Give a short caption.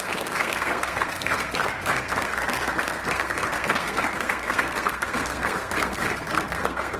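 A small audience applauding at the close of a lecture.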